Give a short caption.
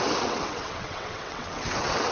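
Wind blowing on the microphone over choppy water lapping.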